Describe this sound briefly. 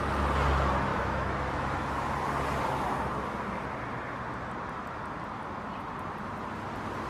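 Outdoor road traffic noise.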